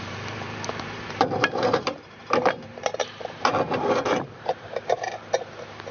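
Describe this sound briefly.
Cast iron camp Dutch oven lid lifted off with a metal lid lifter and set down on a lid stand.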